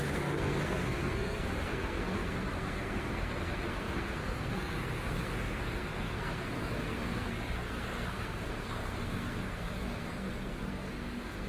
內湖區紫陽里, Taipei City - walking on the Road
walking on the Road, Traffic Sound, Distance came the sound of fireworks
Please turn up the volume a little. Binaural recordings, Sony PCM D100+ Soundman OKM II
Neihu District, Taipei City, Taiwan, 12 April 2014, 21:35